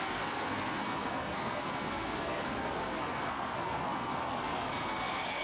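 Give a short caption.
Road traffic on a busy wet city avenue: a steady wash of car engines and tyre noise.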